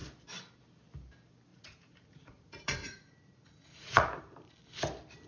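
Cleaver chopping through half a white onion and knocking on a plastic cutting board: about seven uneven chops, the loudest about four seconds in.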